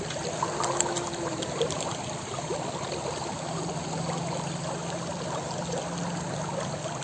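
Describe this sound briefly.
Shallow river with a fairly strong current, rippling and trickling steadily over stones.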